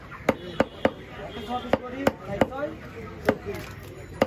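A large knife chopping through a fish onto a wooden chopping block: about nine sharp chops at an uneven pace.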